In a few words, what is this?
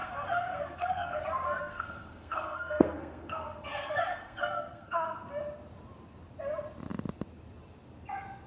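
hound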